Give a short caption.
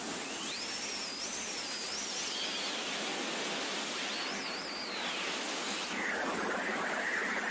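Airflow of wingsuit freefall: steady, loud wind rushing over the camera, with faint wavering whistles now and then.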